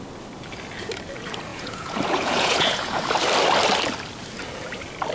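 Splashing of legs wading through shallow water. It swells about two seconds in and fades away after about four and a half seconds.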